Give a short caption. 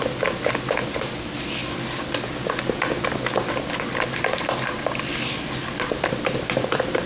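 A spatula scraping and tapping against the sides of a stainless-steel stand-mixer bowl while stirring thick chocolate cake batter, making faint, irregular small clicks and scrapes.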